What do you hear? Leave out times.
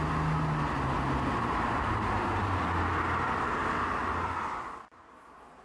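Distant jet airliner overhead, a Boeing 777-300ER with GE90 engines, heard as a steady low rumbling roar with a wavering hum.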